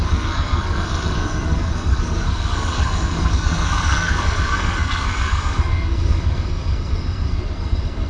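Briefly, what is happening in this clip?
Amtrak Southwest Chief's bi-level Superliner cars rolling out of the station.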